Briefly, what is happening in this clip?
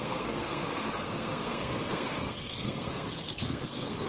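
Handheld kitchen blowtorch running with a steady hiss, caramelising the sugar on a creme brulee topping.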